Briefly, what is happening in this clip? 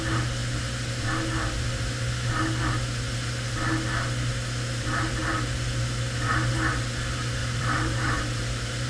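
CNC vertical mill cutting a V8 adapter plate under flood coolant.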